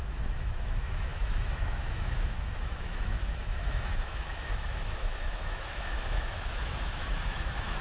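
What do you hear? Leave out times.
Boeing 747 freighter's four turbofan engines at high power on its takeoff roll: a heavy, steady low rumble with whining tones that slowly fall in pitch as the jet comes closer.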